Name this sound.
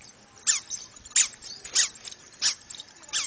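squeaky shoes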